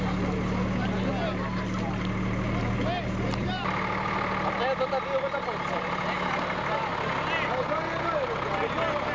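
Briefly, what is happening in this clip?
Diesel engine of a water-tanker truck idling steadily under many people talking.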